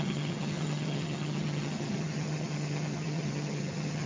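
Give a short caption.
Band sawmill running with a steady mechanical drone while sawing a large trembesi log.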